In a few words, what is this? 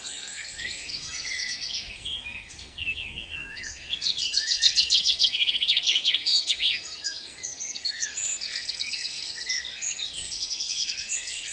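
cow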